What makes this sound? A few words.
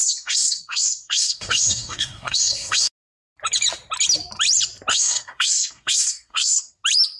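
monkey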